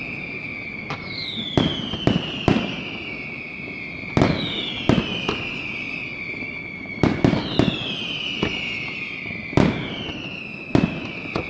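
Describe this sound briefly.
Aerial fireworks display.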